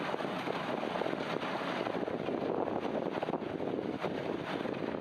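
Steady wind noise on the microphone mixed with a dog sled's runners scraping and rattling over river ice.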